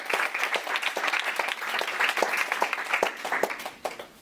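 Small audience applauding, a dense patter of hand claps that dies away about four seconds in.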